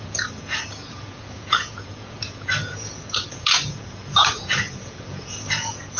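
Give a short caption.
Close-up eating sounds: a mouth chewing and crunching, with many short crisp crunches.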